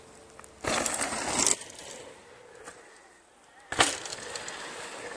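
Mountain bike tyres on a loose dirt trail: a short burst of tyre noise about half a second in, then a sharp knock as a bike lands off a jump about three and a half seconds in, followed by tyres rolling and skidding over dirt that fades away.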